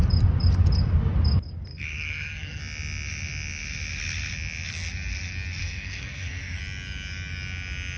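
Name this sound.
cricket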